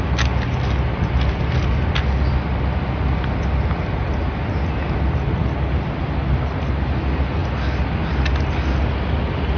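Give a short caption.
Steady low engine rumble.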